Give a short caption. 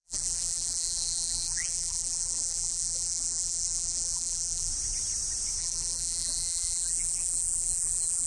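Steady high-pitched buzz of an outdoor insect chorus, with a few short bird chirps.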